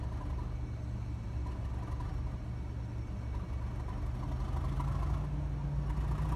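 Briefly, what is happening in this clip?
Class 37 diesel locomotive's English Electric V12 engine idling with a steady deep hum.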